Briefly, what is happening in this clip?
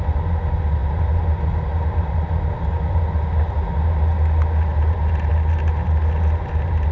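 Airbus A319 cabin on final approach: a steady low rumble of engines and rushing air, with a faint steady whine.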